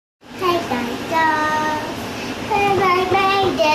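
A young girl singing unaccompanied, with long held notes that bend up and down in pitch; her voice comes in about half a second in.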